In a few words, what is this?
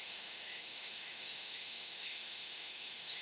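insects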